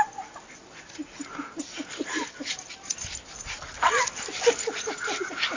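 Dogs at play giving runs of quick, short yips and whines, about six a second, one run in the first half and another starting about three and a half seconds in.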